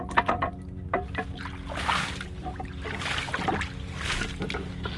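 A hand scrubbing slime off a rock in a shallow ceramic bird bath, the water sloshing and splashing. The splashing comes in three swishing surges in the second half.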